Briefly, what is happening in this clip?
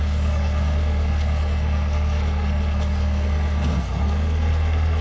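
Bobcat S150 skid steer's 46 hp Kubota diesel engine running, its pitch stepping up and down several times as the engine speed changes while the loader works its bucket and turns.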